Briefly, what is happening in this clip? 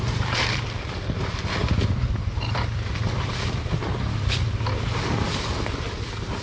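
Underbone motorcycle engine running steadily at low revs on a rough downhill trail, with wind on the microphone and a few short clatters from the bike over the rough ground.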